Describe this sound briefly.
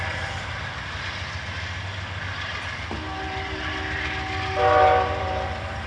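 Amtrak passenger train air horn sounding several chord blasts over the low rumble of the moving train.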